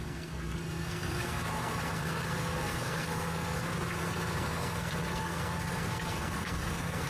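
Tractor engine running steadily under load as it pulls a disc harrow through wet soil, with the noise of the discs working the ground. The sound grows louder about a second in.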